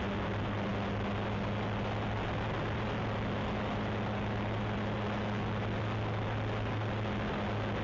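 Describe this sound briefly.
Loud, steady drone of a Dyke Delta's rotary engine and propeller with air rushing past, heard from inside the cockpit in flight.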